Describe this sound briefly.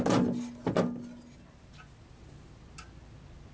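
Handling noise as model boilers are fitted into a brass hull.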